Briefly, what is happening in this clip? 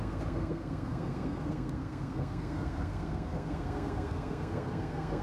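Alstom NS-16 metro train pulling away and accelerating, heard from the driver's cab: a steady running rumble that grows slowly louder.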